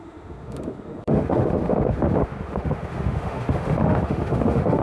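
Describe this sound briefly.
Wind buffeting a microphone mounted low on a moving bicycle's front fork, mixed with tyre noise on a chip-seal road.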